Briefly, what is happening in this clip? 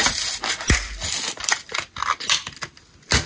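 Toy packaging being torn open and crinkled by hand, with scattered sharp clicks and snaps.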